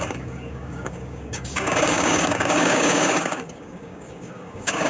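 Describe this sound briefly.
Nissan sewing machine stitching in three separate runs.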